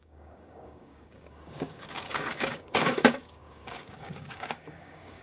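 Quarter-inch BSF nuts clicking and rattling against the studs and bronze body of a steam valve as they are fitted by hand. The clicks come in a cluster from about one and a half seconds in, loudest in the middle, with a few fainter ones after.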